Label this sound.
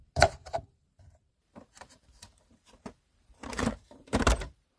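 frying pan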